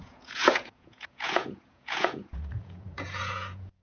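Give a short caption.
Knife slicing scallions on a wooden cutting board.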